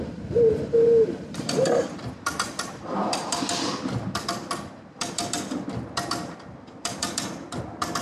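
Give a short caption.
A ratchet strap being cranked.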